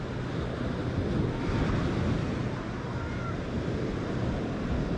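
Ocean surf washing onto the beach with wind on the microphone, a steady rushing that swells slightly about two seconds in.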